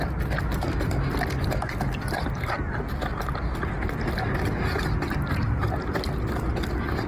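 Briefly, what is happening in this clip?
Giant Central Asian Shepherd dog eating fast from a metal plate: quick, irregular chewing and smacking with many small clicks.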